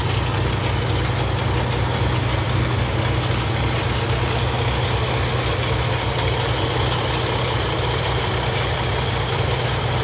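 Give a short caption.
Paccar MX-13 diesel engine of a Peterbilt 579 day cab idling steadily, a low even rumble.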